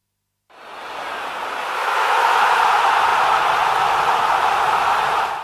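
A steady rushing noise that swells in about half a second in, holds level, and fades out just before the end.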